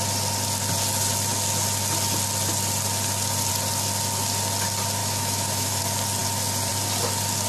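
Sliced onions frying in a shallow layer of hot vegetable oil in a non-stick pan: a steady sizzle over a constant low hum, with a spatula clicking against the pan just at the start.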